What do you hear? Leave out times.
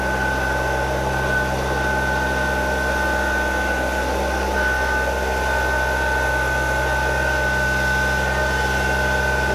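Kubota BX subcompact tractor's three-cylinder diesel running steadily under load while it drives a PTO rear tiller through the soil. There is a steady high-pitched tone over the engine hum.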